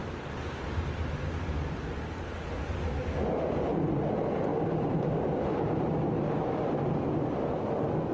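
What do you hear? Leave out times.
Heavy rain.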